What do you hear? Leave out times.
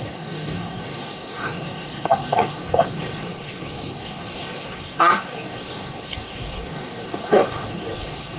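Crickets chirping steadily in a high, finely pulsing trill throughout. A few short, sharp peeps stand out above it.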